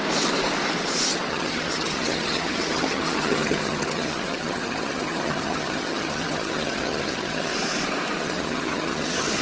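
Steady rushing of flowing creek water, with a few faint soft rustles as fly line is handled.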